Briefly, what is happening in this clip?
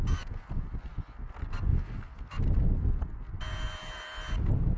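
Wind buffeting the microphone in uneven gusts, with scattered knocks and clicks from hand work at a wooden bench.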